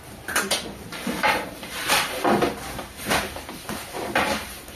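A series of short knocks and scrapes at uneven intervals, roughly one every half second to second, as of things being handled or set down.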